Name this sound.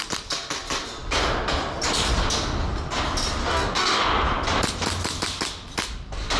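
airsoft gun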